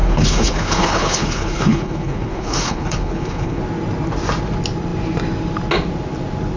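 Scattered light clicks and rustles of takeout food containers being handled as a chicken wing is picked out.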